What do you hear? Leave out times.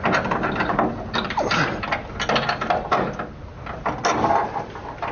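Irregular metallic clinks and rattles of flat washers, lock washers and nuts being handled and threaded onto bracket bolts inside a steel truck frame rail.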